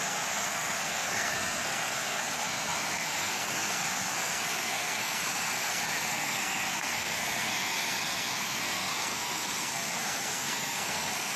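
Steady rush of white water pouring over a waterfall.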